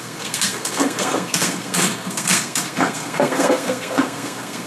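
A small dog's paws and claws tapping and scraping against a wooden shelf unit as it jumps up at it again and again: a string of light, irregular taps.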